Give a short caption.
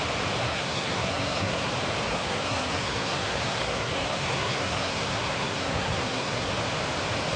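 Water pouring over a concrete dam spillway and churning white in the channel below: a steady, even rush of falling water.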